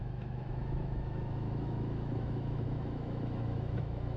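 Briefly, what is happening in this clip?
Motorcycle engine running steadily at low city speed, with wind noise from riding.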